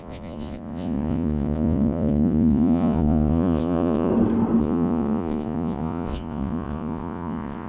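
Socket wrench on a long extension clicking as it undoes a 13 mm bolt: a quick run of ratchet clicks at the start, then slower scattered clicks. A steady low hum runs under it, loudest in the middle.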